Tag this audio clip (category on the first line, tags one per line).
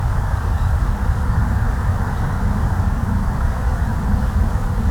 Soundscapes > Nature
meadow
raspberry-pi
alice-holt-forest
soundscape
natural-soundscape
field-recording
nature
phenological-recording